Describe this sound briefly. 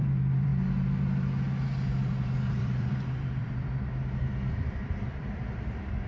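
Steady low rumble of a loaded coal train's hopper cars rolling past, mixed with road cars driving by close.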